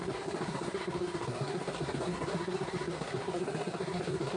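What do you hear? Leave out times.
CNY portable computerized embroidery machine stitching a design, the needle running in a fast, steady rattling rhythm as the embroidery hoop is driven under it.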